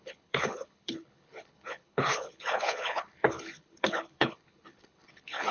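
A spoon stirring thick vermicelli payasam in a nonstick kadai to mix in the sugar, heard as a series of short, irregular scraping strokes.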